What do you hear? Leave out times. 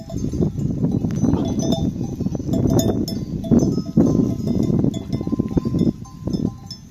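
A flock of sheep on the move with their bells clinking.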